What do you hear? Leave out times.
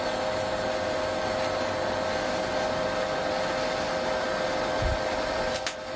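TIG welding arc running steadily at about 100 amps: a constant hiss with a steady whine underneath.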